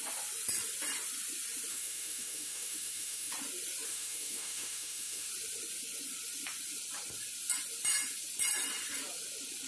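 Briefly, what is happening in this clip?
Beef and bean sprouts sizzling steadily on a hot flat-top hibachi griddle.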